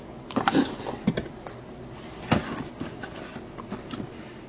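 Cardboard Funko Pop window boxes being handled and set down on a stack: a scatter of light taps, scuffs and cardboard rustles at irregular moments.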